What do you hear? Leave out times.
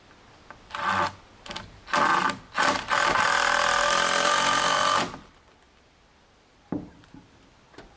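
A power tool run in several short bursts.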